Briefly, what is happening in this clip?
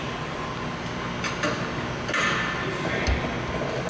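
Scattered sharp clicks and light metallic clinks of hand work on a steel crash-test rig and its fittings.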